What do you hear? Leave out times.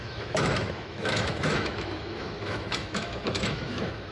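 Hand pushing and knocking a freezer's plastic inner cover panel into its clips: rubbing and scraping.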